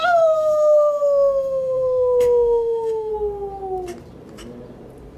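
A toy chihuahua puppy howling: one long howl of about four seconds that slides slowly down in pitch, then stops.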